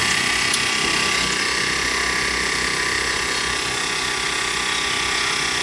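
Electric motor running steadily with a hum and a thin whine of several steady tones. One sharp click a little under a second in.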